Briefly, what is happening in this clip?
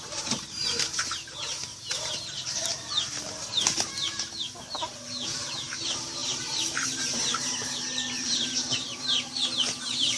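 Chickens chirping.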